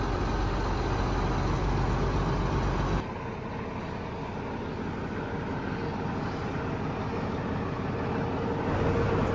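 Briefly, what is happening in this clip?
John Deere 50-series diesel tractor engine running steadily, heard from inside the cab.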